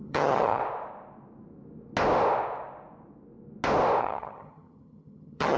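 Ruger GP100 .357 Magnum revolver fired four times at a slow, even pace, one shot about every second and three-quarters. Each report rings on in a long echo off the enclosed wooden range.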